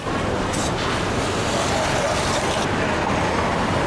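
Road traffic close by: cars passing on the street, a steady rumble that grows a little louder about halfway through.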